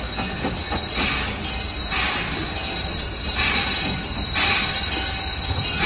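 Steam locomotive working slowly, about one hissing exhaust chuff a second over a steady low rumble, with a thin high squeal running through.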